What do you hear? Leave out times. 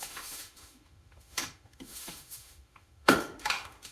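Splitting kindling with an Estwing Sportsman Axe, the bit set in a stick of firewood and the stick and axe brought down together onto a wooden chopping block. A series of sharp wooden knocks and cracks.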